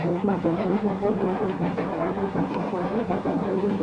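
Steam locomotives working hard up a steep bank, with banking engines pushing at the rear: a quick, steady run of exhaust beats.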